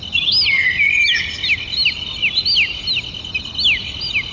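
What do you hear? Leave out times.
Nature ambience of many small birds chirping in quick, falling calls over a steady high insect trill.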